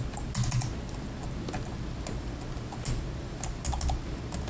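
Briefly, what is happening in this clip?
Computer keyboard being typed on: faint, irregular key clicks as code is edited.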